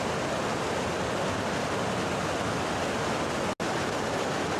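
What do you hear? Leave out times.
Steady rush of the Roaring River cascading over boulders: a continuous, even wash of water.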